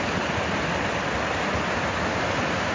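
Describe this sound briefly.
Running water of a mountain brook: a steady, even rush with no breaks.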